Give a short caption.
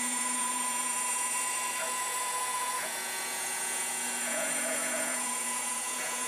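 CNC router spindle running and cutting pockets into UHMW plastic.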